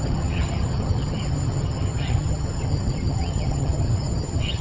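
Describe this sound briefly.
Insects trilling in a steady, high, fine pulse, with scattered short chirps. Under them a low rumble on the microphone slowly fades.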